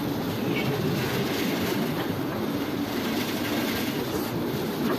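Steady rushing background noise spread evenly across the range, with no clear individual events.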